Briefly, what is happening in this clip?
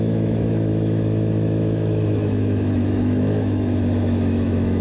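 Linhai 300 ATV's single-cylinder engine running at a steady riding speed.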